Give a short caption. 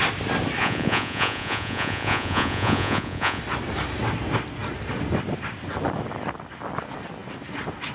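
NSWGR C32 class steam locomotive 3265 passing close with loud steam hiss.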